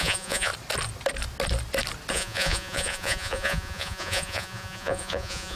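Wooden pestle pounding wet red chili paste in a wooden mortar: dull, regular knocks about three a second that thin out near the end.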